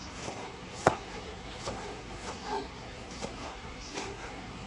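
Ceramic kitchen knife slicing tomatoes on a cutting board: a series of irregular sharp taps as the blade strikes the board, the loudest about a second in.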